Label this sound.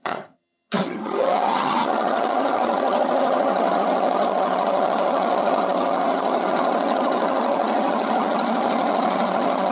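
power tool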